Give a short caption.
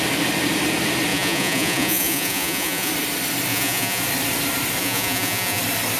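Large horizontal band sawmill running and cutting through a hardwood log, a steady saw-and-motor noise with a hum underneath.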